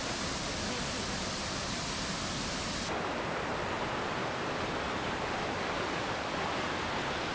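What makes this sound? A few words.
stream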